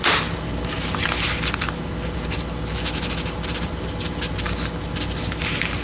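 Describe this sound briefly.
Drawing tools being handled at a desk.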